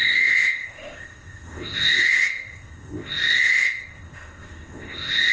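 Handmade dog-training whistle with a black walnut body and a brass shotgun-shell end, blown in four short, steady, high-pitched blasts about a second and a half apart, with breath noise in each.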